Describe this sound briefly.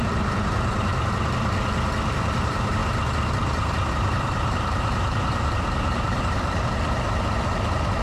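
MTU Friedrichshafen 20V4000 twenty-cylinder V diesel prime mover of a CRRC SDA1 locomotive, running steadily and loudly, heard from right beside it in the engine room.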